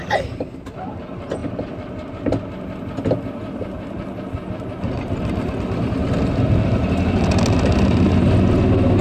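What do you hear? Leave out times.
Golf cart driving.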